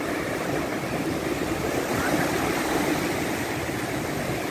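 Ocean surf breaking and washing over the shallows: a steady rushing of water.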